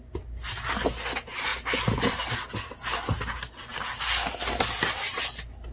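Hands rummaging through a pile of papers and scrapbooking templates: rustling and sliding, with scattered light taps and clicks.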